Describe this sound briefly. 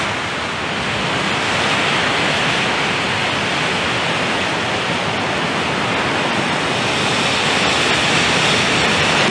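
A loud, steady rushing noise, even and unbroken, with no tones, rhythm or separate events.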